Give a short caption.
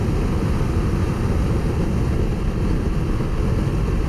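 Moto Guzzi V7 850's air-cooled transverse V-twin running under way, recorded from the bike with wind rushing over the microphone. Its pitch rises and falls several times as the throttle opens and closes.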